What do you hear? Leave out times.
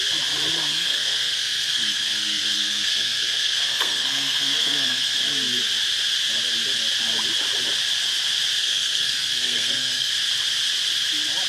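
Steady, high-pitched drone of an insect chorus, unbroken and unchanging.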